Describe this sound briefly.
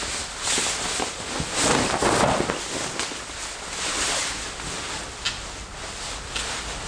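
Long nylon salon cape rustling and swishing in loud bursts as it is shaken out, swung around a seated person and settled over them, with a few light clicks along the way.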